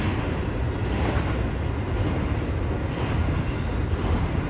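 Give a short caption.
Double-stack intermodal container train rolling past: a steady rumble of steel wheels on rail, with recurring clacks from the wheels.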